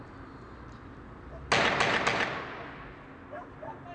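Three gunshots in quick succession, about a quarter second apart, about two seconds in, each trailing off in an echo that dies away over about a second.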